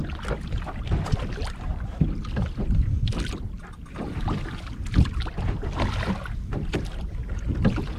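Small river water lapping and slapping irregularly against a wooden boat's hull, over a low rumble of wind on the microphone.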